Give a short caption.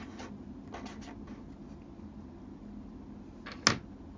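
Felt-tip pen strokes scratching on paper in short groups as letters are written.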